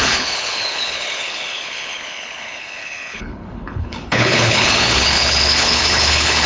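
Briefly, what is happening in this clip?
Corded circular saw cutting through a plywood countertop, its motor running with a high whine.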